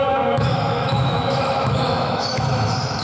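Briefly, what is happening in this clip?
A basketball bouncing on a hardwood gym floor as it is dribbled in play, with players' voices calling out, all echoing in a large hall.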